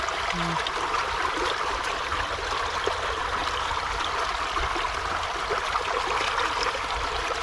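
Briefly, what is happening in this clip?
Steady rush of running water with a low rumble underneath, and scattered light clicks.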